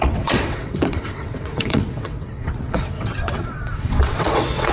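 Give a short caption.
A door knocking shut and footsteps as someone walks out.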